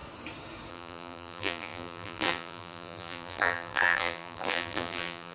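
A string of short, sharp clicks and taps, about eight spread over four seconds, from small spice containers being handled and shaken over a steel cooking pot.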